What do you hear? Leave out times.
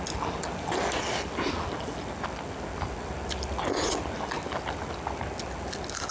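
Close-up eating sounds of a person chewing mouthfuls of pakhala, rice soaked in water, eaten by hand with greens and egg bhujia.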